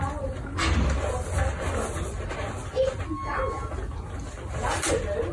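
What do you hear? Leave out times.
Kittens mewing faintly and repeatedly while they feed.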